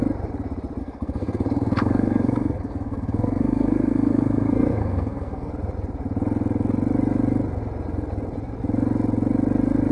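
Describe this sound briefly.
Yamaha TTR230 trail bike's single-cylinder four-stroke engine running under load while riding.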